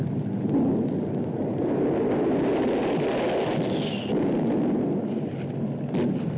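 Bombs exploding in a continuous heavy rumble, with a few sharper cracks near the end.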